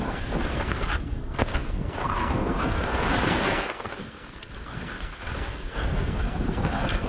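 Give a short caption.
Wind rushing over the microphone while skiing downhill, mixed with skis hissing and scraping over packed snow.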